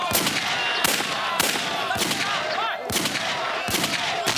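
A string of about seven gunshots, irregularly spaced half a second to a second apart, with men shouting between them.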